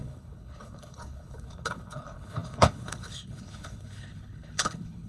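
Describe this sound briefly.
Wires and hand tools being handled inside an air handler's sheet-metal control box: scattered light clicks and rattles.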